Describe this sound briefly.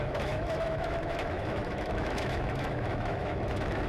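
Rally car engine at racing speed, heard inside the cabin, its pitch rising and falling again and again as it revs through the gears, with a constant clatter of gravel striking the underbody and wheel arches.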